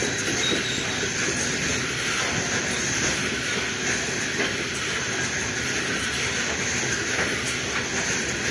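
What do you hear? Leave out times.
Aurizon coal hopper wagons rolling past close by: a steady noise of steel wheels on rail.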